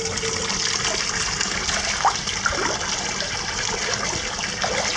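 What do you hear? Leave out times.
Hot-spring water pouring from a wooden spout into a rock-lined open-air bath: a steady splashing trickle, with a few brief knocks.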